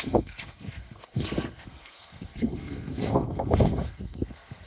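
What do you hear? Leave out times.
Knife cutting and gloved hands pulling the hide away from a wild goat's carcass while caping it out: irregular rustling and handling noises.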